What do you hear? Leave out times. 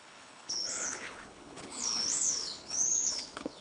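Woodland birds singing and chirping, with quick gliding calls coming in bursts, mixed with scattered short scrapes and taps of a climber's shoes and hands on rock.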